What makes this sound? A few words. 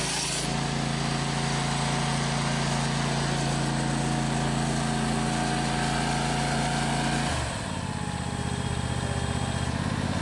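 concrete chainsaw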